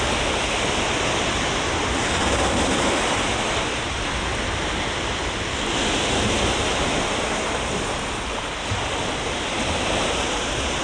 Kukuliškiai, Lithuania, on Dutchmans Cap
Standing on a highest place on Lithuanian seashore: so called The Dutchman's Cap. Just after a heavy rain, so there were rare 10 minutes to be alone on this tourists place. Sennheiser Ambeo headset.
Klaipėdos rajono savivaldybė, Klaipėdos apskritis, Lietuva, 2 July 2021, 14:30